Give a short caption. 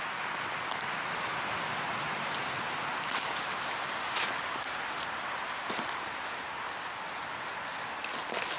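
Footsteps and hand movements in dry leaf litter and twigs.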